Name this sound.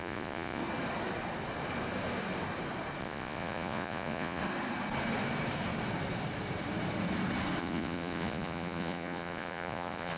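jet engine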